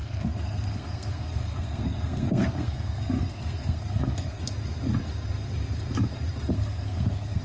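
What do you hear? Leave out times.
A kitchen knife cutting up a scorpionfish on a wooden cutting board: scattered short knocks and scrapes as the blade cuts through the fish and strikes the board, over a steady low hum.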